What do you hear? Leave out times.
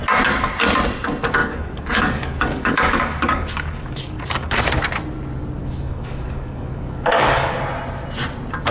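Handling noise at a bandsaw table: paper plans rustling and a sled being slid and knocked into place, a string of irregular clicks and knocks over a steady low hum.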